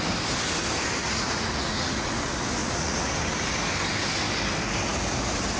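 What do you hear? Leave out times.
Steady road traffic noise from vehicles passing close by.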